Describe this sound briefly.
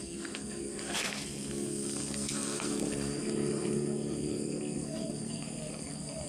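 A cast with a baitcasting rod.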